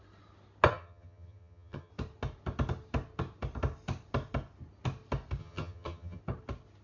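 One sharp knock, then a run of quick, sharp knocks or taps, about four a second, lasting around five seconds.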